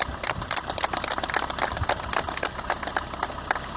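A small group of people clapping their hands, many uneven claps a second.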